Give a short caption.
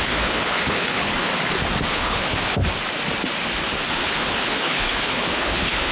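Steady rush of a waterfall tumbling down a rock face.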